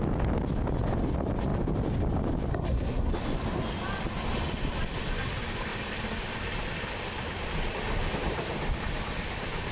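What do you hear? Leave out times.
Passenger train running along the track: a steady, loud rumble of the coach's wheels on the rails.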